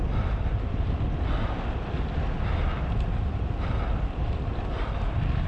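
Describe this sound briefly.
Wind buffeting the microphone of a camera on a road bike moving at speed during a group ride, a steady low rumble mixed with road noise.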